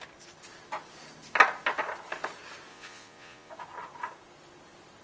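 Small clicks, taps and rustles of a new glow plug, its cardboard box and a multimeter probe being handled on a workbench. The loudest cluster comes about one and a half to two and a half seconds in, with a short scratchy patch around four seconds.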